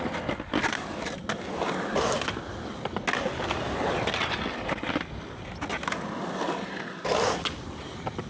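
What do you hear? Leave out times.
Skateboard wheels rolling on concrete, broken by a dozen or so sharp clacks as the board pops and lands.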